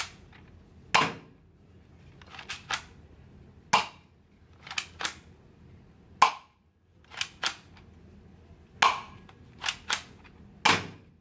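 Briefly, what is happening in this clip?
Spring-powered toy Glock 18 BB pistol of ABS plastic, manually cocked, being cocked and fired over and over.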